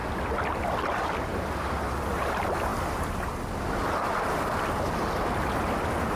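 Soft rushing noise that fades in from silence, then swells and ebbs about three times, with a faint shimmer on the swells.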